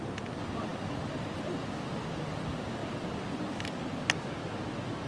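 Steady outdoor background noise of an open playing field, with wind on the microphone, and a few faint clicks. A single sharp click stands out a little past three and a half seconds in.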